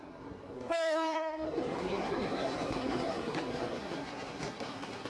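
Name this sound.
train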